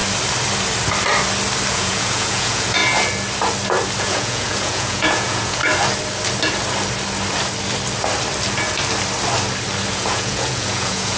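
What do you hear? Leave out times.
Ground beef and bitter melon frying with a steady sizzle in a nonstick pan.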